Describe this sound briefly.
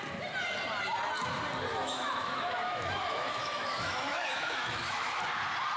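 Basketball game in a gym: the ball bouncing on the hardwood court amid the knocks of play, with players and spectators calling out and chattering throughout, echoing in the hall.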